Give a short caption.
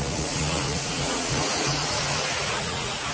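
Pressure washer jet spraying water onto a car's rear window glass and roof: a steady hiss of spray.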